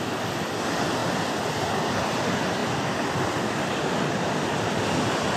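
Black Sea surf washing and foaming in among rocks, a steady rush of breaking water.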